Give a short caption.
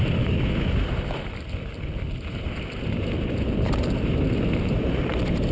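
Wind buffeting a mountain biker's camera microphone at speed, mixed with tyres rolling over a dry dirt and gravel trail and the bike rattling over bumps.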